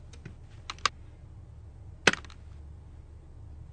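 Lego plastic parts clicking as a hand works a small Technic bridge mechanism: two light clicks about a second in, then one sharper click a little past the middle, over a faint low hum.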